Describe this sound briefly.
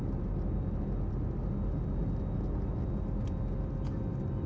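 Steady roar of a jet airliner's turbofan engines and rushing air, heard inside the cabin during the climb just after takeoff, with a faint steady hum under it.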